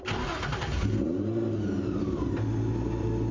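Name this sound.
car engine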